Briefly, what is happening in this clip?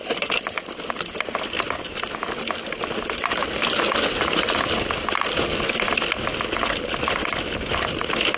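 Footsteps on a rocky, gravelly trail: a continuous crunching and clattering of footfalls and loose stones, growing louder.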